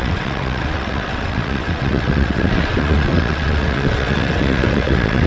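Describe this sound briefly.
Outdoor street ambience.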